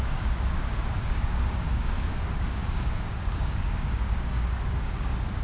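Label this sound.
pouring water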